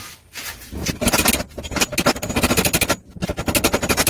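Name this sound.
hammer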